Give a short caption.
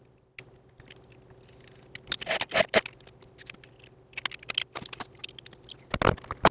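Small metal parts clinking and scraping in scattered bursts while a small electric winch is set down over threaded anchor studs on a concrete floor and its mounting nuts and washers are handled.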